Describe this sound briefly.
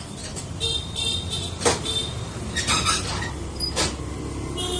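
A few short, sharp high-pitched squawks and chirps from an Alexandrine parakeet.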